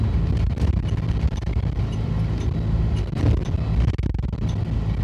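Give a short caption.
Diesel engine of an MCI D4505 motorcoach heard from inside the passenger cabin, running under way.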